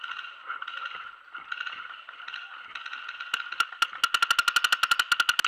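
A paintball marker firing, a few single shots and then a fast string of roughly a dozen shots a second, sharp pops over a steady high-pitched hum.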